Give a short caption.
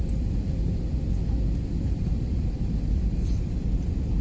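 Steady low rumble of jet airliner cabin noise, the engines and rushing airflow heard from inside the cabin during the descent to land.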